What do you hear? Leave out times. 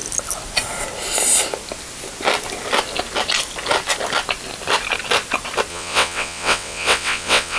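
Close-up chewing and crunching of a mouthful of rice mixed with seasoned cucumber, the crisp cucumber slices crunching between the teeth in many quick, irregular bites and chews.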